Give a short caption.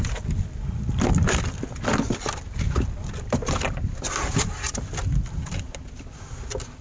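Irregular knocks, scrapes and rustles of gloved hands moving fish and a plastic bag around inside a styrofoam cooler.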